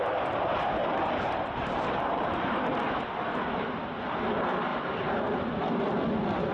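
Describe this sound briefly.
Avro Vulcan XH558's four Rolls-Royce Olympus turbojets in a loud, dense jet roar during a display pass.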